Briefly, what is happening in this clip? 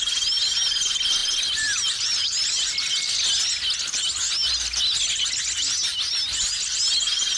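Bird-lure recording of many small songbirds calling together in a dense, busy chorus of chirps and twitters.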